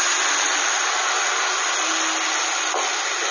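Tamarind pulp poured into hot oil and cumin seeds in a frying pan, sizzling hard at first and then settling to a steady hiss while a wooden spatula stirs it. A single light knock comes about three seconds in.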